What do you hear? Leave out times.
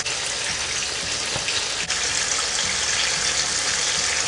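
Battered paneer sandwich pakoras deep-frying in hot sunflower oil in a kadhai, the oil sizzling steadily.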